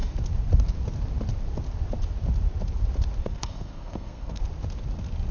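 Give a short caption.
Paint horse trotting on a dirt track.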